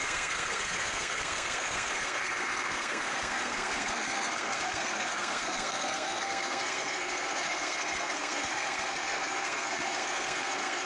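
Shark SE168 5.5 hp single-cylinder petrol engine running steadily at speed, driving a forage chopper.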